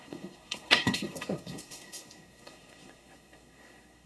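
A dog and a young cat play-fighting on carpet: a sharp thump about a second in, then about a second and a half of scuffling and small animal noises before it goes quiet.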